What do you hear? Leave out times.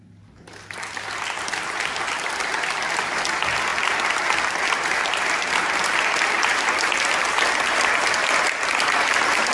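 Audience applauding.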